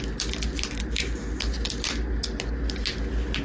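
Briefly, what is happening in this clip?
Foil Pokémon booster pack wrapper crinkling and being torn open.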